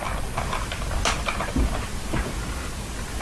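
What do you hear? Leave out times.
Light, irregular plastic clicks and taps from a white toy robot dinosaur being handled, its head and parts pressed by hand.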